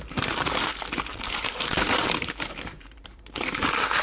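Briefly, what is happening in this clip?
Wrappers of 2020 Select Euro soccer trading-card packs being crinkled and torn open by hand.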